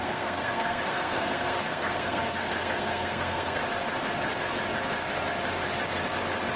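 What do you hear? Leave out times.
Maxson paper sheeter running, its paper web travelling over the steel rollers: a loud, steady mechanical din with a constant whine of several tones.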